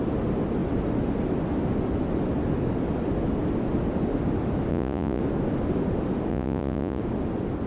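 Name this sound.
rumble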